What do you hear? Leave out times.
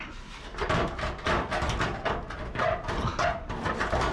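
A square ceiling supply diffuser being worked out of a metal T-bar ceiling grid by hand: a run of knocks, clatters and scrapes, with a few short squeaks.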